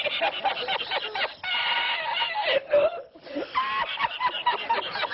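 A man laughing uncontrollably: high-pitched, breathless laughter in quick repeated pulses, with short gasps between bursts.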